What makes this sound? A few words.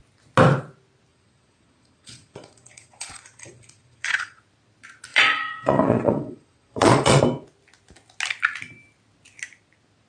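egg cracking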